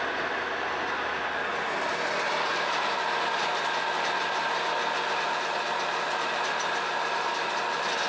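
Sea-Doo 787 two-stroke twin-cylinder engine of a 1996 Challenger jet boat running steadily, freshly started. It gets a little louder about two and a half seconds in.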